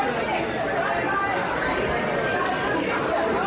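Overlapping chatter of many shoppers' voices in a busy store, steady throughout, with no single voice standing out.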